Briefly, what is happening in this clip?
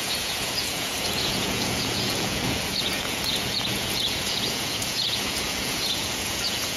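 Wet outdoor ambience: a steady hiss over a low rumble of wind on the microphone.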